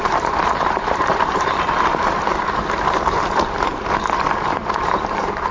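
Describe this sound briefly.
Electric bike riding on a dirt and gravel trail: tyres crunching and rattling steadily over the ground, with a steady whine from the 500 W rear hub motor running on throttle.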